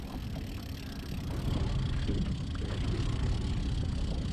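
Small outboard motor running steadily at trolling speed on an aluminum boat, a constant low rumble mixed with wind and choppy water.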